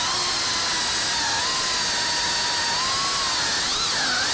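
FPV quadcopter's brushless motors and propellers heard through the drone's own onboard camera: a loud rushing hiss with a whine whose pitch wavers with the throttle, rising and dipping quickly near the end.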